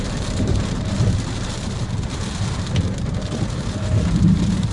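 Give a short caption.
Steady rain falling in a thunderstorm, with a low rumble that swells and fades throughout.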